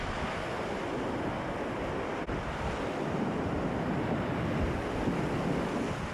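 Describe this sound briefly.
Whitewater rapids rushing steadily and loudly around a kayak, heard close up from a helmet camera, with wind buffeting the microphone.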